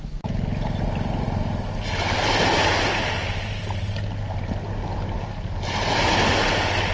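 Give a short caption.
Low steady drone of an approaching bajara's engine, a motorized wooden river canoe, carried across the water.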